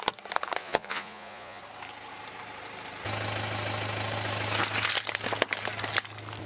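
Hard plastic toys cracking and snapping under a car tyre, in two bursts of sharp snaps. A car engine idles as a steady low hum from about halfway through.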